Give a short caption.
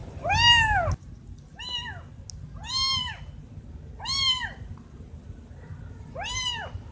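Kitten meowing over and over.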